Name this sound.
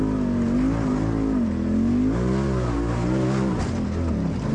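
UTV engine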